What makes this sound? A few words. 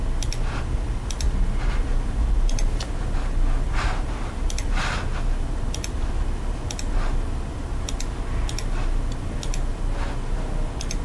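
computer mouse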